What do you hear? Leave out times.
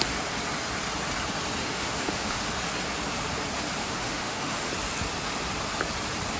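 Steady rush of a waterfall, with scattered sharp crackles from a wood fire.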